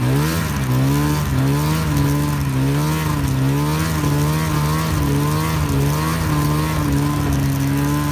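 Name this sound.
snowmobile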